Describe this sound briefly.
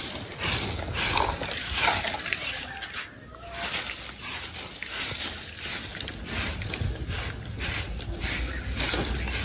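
A short-handled grass-bundle broom sweeping a bare dirt yard.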